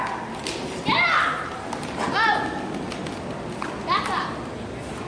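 Short shouted calls to a yoked steer team, four of them about a second apart, each rising and falling in pitch, with a few sharp taps between them.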